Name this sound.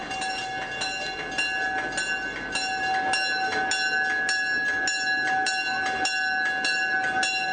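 locomotive bell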